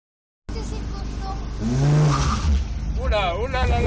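Competition car's engine revving hard at a hill-climb start line, rising in pitch as it pulls away. A man's excited voice cuts in near the end.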